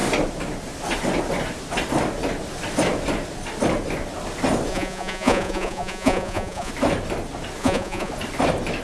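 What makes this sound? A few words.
frame saw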